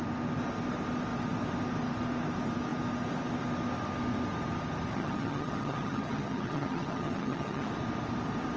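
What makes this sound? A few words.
diesel train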